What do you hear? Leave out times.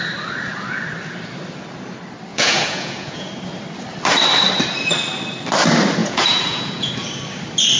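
Badminton rackets striking a shuttlecock in a rally.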